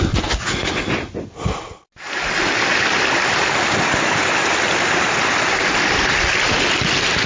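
Irregular footsteps for about two seconds, then a steady rush of running water from a stream.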